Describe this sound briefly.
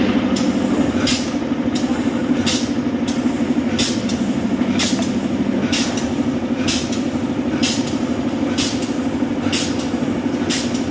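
Pneumatic spot welding machine welding a steel almirah panel.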